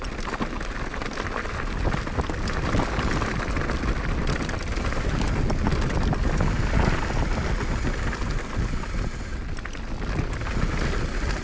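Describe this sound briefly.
Wind buffeting the action camera's microphone over the steady rumble and rattle of a mountain bike descending a rough trail. Many short knocks and clicks come from the tyres and bike hitting rocks and roots.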